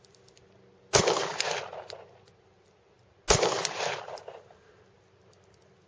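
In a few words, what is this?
pistol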